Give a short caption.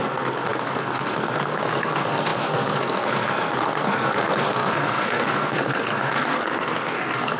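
Lionel O-gauge toy train running on three-rail track: a steady rumble and clatter of wheels and motor.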